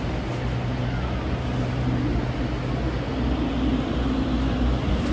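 Steady background hum and hiss, with no clear events.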